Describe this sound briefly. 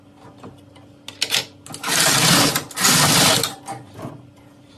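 Double-bed knitting machine carriage, coupled to the ribber carriage, slid across the needle beds to knit jacquard rows.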